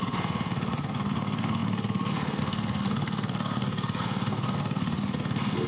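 A small engine running steadily, a low, fast, even throb that does not change.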